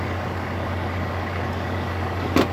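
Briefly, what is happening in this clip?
Steady drone of the Volvo VNL truck's diesel engine idling, heard from inside the cab; the multimeter reads 13 volts, a running charge.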